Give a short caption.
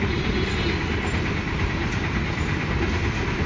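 Steady rumble of road traffic passing close by, with no distinct event standing out.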